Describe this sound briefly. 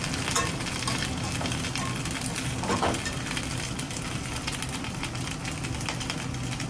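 Gyoza frying in a pan with a steady sizzle. A few clicks and scrapes come from a spatula against the pan as the dumplings are lifted.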